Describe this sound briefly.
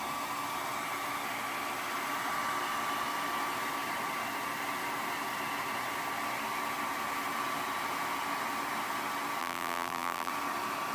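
Handheld hair dryer running continuously, a steady rush of air with a motor whine.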